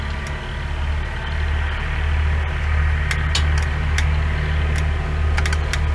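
Scattered light metal clicks and taps as an E-clip is fitted onto the wheel axle shaft to hold the wheel on, over a steady low machine hum.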